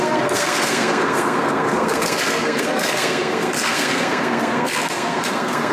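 Irregular wooden knocks and scrapes as lengths of wooden board are handled and worked on a hard floor, a few sharp knocks among longer scraping strokes.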